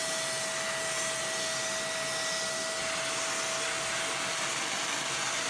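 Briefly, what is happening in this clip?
Handheld cordless vacuum cleaner running steadily with a constant whine, its nozzle being drawn over a cat's fur.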